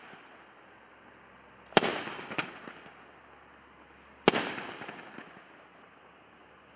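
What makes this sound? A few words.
fireworks cake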